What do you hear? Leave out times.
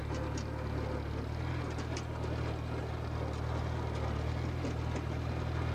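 Case 310 crawler dozer's engine running steadily as the machine moves.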